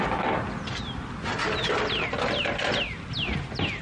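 A bird singing a run of quick down-slurred whistles, repeated several times, over short knocks and clatter of plastic containers being handled, with one sharp knock near the end.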